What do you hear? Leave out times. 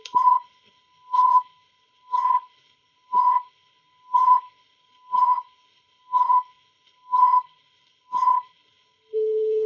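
Computer countdown beeps from PwnageTool's DFU-mode guide, timing the iPod's button presses.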